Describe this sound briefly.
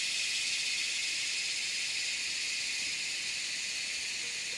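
Steady, high-pitched chorus of tropical forest insects, a dense shrill hum that slowly grows a little fainter.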